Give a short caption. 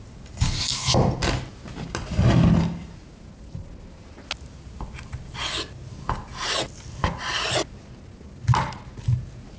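Raw potato being peeled with a vegetable peeler, a quick run of scraping strokes.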